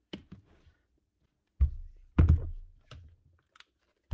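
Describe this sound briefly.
A heavy magnetic drill being handled and tipped onto its side on a concrete floor: scattered knocks and thumps of metal.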